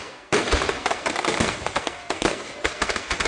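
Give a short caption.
Aerial fireworks display.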